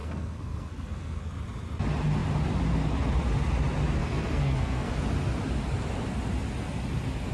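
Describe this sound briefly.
City street traffic on a wet road: cars and a bus passing with tyre hiss and a low engine hum.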